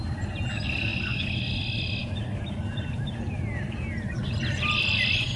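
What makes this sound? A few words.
songbird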